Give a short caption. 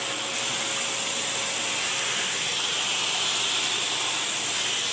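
Dyson vacuum cleaner running steadily, its hose grooming tool drawn through a dog's fur.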